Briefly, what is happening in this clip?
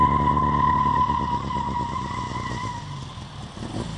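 An Austin-Healey 'Bugeye' Sprite driving past and away.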